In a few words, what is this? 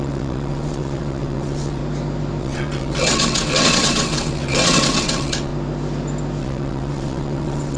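sewing machine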